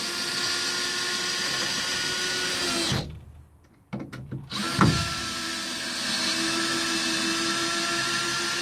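Cordless drill driving long wood screws into a timber brace. The motor runs steadily for about three and a half seconds and stops, a few clicks follow, then it spins up again and runs for about five more seconds before winding down near the end.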